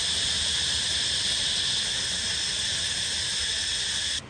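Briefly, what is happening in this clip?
Freight wagon wheels squealing steadily against the rails on a curve, a high ringing tone over a rushing hiss.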